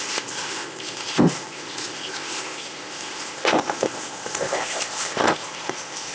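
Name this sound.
water tap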